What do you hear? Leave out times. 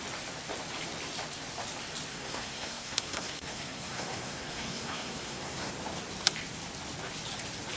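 Steady soft outdoor hiss of background ambience.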